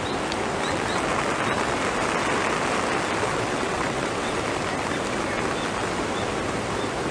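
Steady rush of running water, an even, unbroken hiss.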